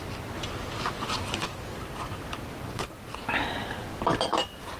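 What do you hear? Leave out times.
Paper and cardstock handled at close range: short rustles, scrapes and taps as accordion-folded paper is creased and pressed flat by hand, with a few sharp clicks.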